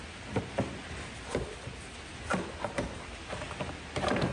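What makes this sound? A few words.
hand tools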